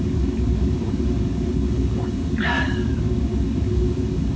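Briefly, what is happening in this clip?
A steady low background rumble.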